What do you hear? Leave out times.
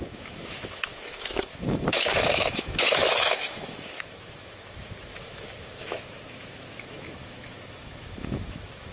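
Four shotgun shots, each a sharp blast with a short ringing tail.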